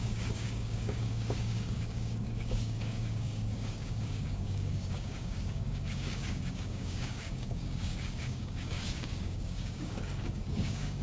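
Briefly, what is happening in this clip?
Inside the cabin of a Mercedes-Benz GLA 220d, its four-cylinder diesel engine drones steadily at low speed on a rough dirt track. Scattered knocks and clicks come from the tyres and suspension over the uneven ground.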